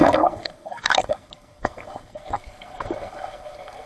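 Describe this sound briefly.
Muffled sound from a camera under water: water gurgling and bubbling in several bursts.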